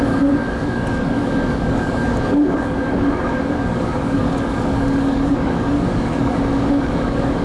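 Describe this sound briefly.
Inside a moving Metrolink commuter rail passenger car: steady running noise of the train at speed, with a constant hum and a few clicks from the wheels over the track.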